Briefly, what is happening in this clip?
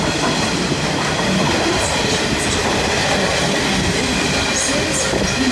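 Coal train's hopper wagons rolling steadily past at close range, a continuous rumble of wheels on rail with faint high-pitched wheel squeal.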